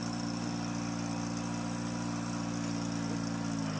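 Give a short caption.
Satoh S650G tractor's gasoline engine running at a steady speed as the tractor drives slowly.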